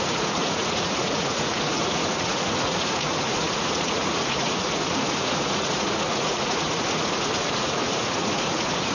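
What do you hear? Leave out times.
Steady rain sound: an even hiss with faint ticks of drops.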